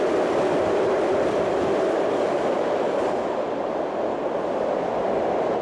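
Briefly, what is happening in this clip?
SEPTA Market-Frankford Line subway train of Adtranz M-4 cars running through an underground station without stopping.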